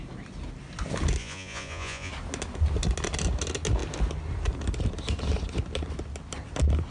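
Scratchy rustling and clicking handling noise from someone moving with a handheld camera, with soft footfall thuds and one louder thump about six and a half seconds in.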